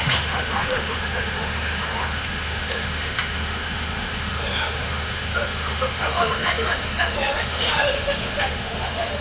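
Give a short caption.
Steady low hum of cruise-ship engines running while the boats are tied up alongside one another.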